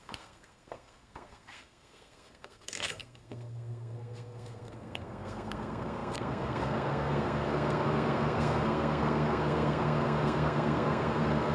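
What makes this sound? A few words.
box fan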